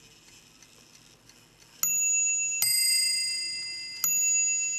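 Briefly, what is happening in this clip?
Warmink (Wuba) mantel clock striking on its two bells: five two-note ding-dong pairs, a high and a low bell, each ringing on and fading out after the last stroke.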